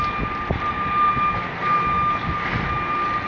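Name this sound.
reversing alarm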